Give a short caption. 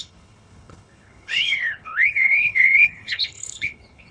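Male Eurasian blackbird singing in two phrases.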